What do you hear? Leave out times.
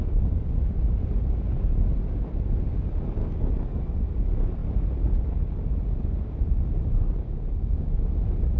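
Steady low rumble of wind on the microphone, mixed with engine and road noise from a Yamaha Tracer 9 GT motorcycle being ridden at speed.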